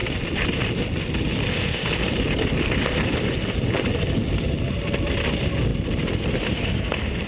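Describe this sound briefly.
Mountain bike rolling fast downhill over a gravel and snow dirt track: a steady rumble of tyres and rattling bike parts with wind on the microphone.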